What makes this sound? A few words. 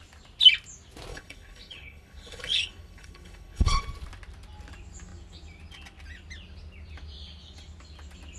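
budgerigar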